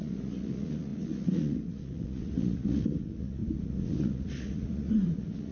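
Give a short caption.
Steady low mechanical hum with a constant low tone, with scattered light clicks and knocks from wires and plastic connectors being handled.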